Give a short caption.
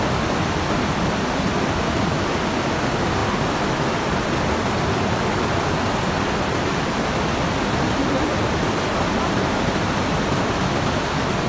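A small waterfall cascading over rocks in a forest stream, a steady rush of water.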